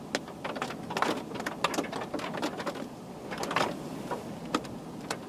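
Light rain: scattered drops ticking irregularly against a hard surface over a steady rushing background.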